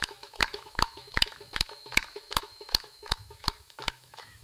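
A run of sharp, irregular clicks, about two or three a second, thinning out after about four seconds, over a faint steady high tone.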